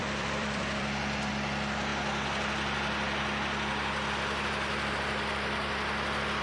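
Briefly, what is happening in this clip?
Large diesel engine of heavy site machinery running steadily at a constant speed, a loud, even drone that holds one pitch throughout.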